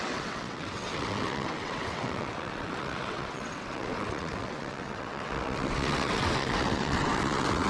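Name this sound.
ocean waves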